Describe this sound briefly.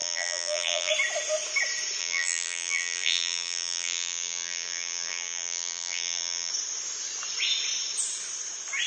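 Outdoor nature ambience that fades in: insects trilling steadily at a high pitch, with birds chirping in short repeated calls over them.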